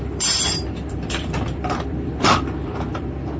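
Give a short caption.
Pressure cooker lid being worked open: a string of separate metal clinks and knocks.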